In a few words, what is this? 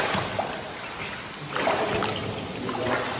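wading footsteps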